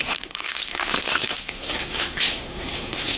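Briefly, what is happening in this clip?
Foil wrapper of a Pokémon booster pack crinkling and tearing as it is opened.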